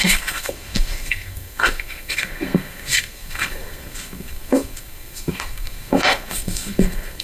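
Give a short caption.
Cardstock being folded down and pressed flat by hand on a desk: scattered light rustles and taps of paper.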